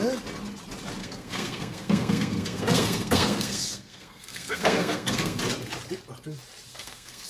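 Metal rolling tool cart pushed over paving stones, its tools rattling in noisy stretches, with voices mixed in.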